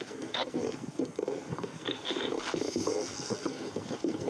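Choppy sea water slapping and sloshing against a plastic fishing kayak's hull in quick, irregular splashes, with wind on the microphone.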